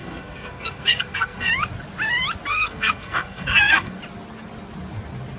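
Dog whining and yipping: a run of short, high-pitched cries over about three seconds, then it stops.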